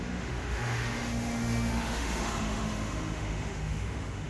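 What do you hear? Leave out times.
A motor vehicle passing on the road.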